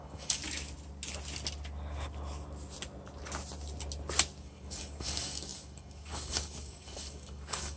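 Footsteps through dry leaf litter and fallen branches: scattered crunches and twig cracks at an uneven pace, the sharpest crack about four and a half seconds in.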